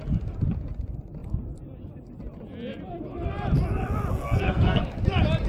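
Low wind rumble on the microphone, then from about halfway several voices shouting at once, overlapping and growing louder toward the end.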